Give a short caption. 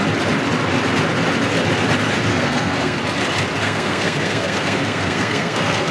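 Model trains running on the layout track.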